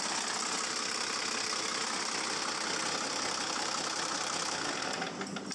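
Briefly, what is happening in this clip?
Caterpillar 3306 PC turbocharged, aftercooled six-cylinder diesel engine running steadily with diesel clatter.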